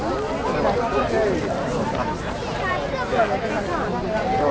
Rome, Janiculum - cannon fire at Gianicolo hill
A cannon is fired daily at Janiculum hill. The tradition started in 1947. Back then the cannon gave the sign to the surrounding belltowers to start ringing at midday. The cannon is fired exactly at noon and the command to fire it is sent via cell phone form one of the Italian atomic clocks. attention - the shot comes about 2:44 and it's really loud compared to the rest of the recording.